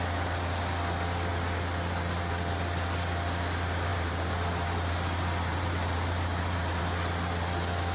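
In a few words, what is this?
spray gun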